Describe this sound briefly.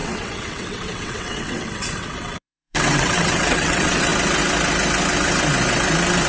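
A vehicle's engine idling steadily with a low drone, heard from underneath the vehicle.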